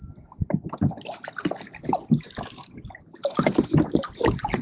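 Water sloshing and lapping against a plastic kayak hull, with many small irregular knocks and clicks.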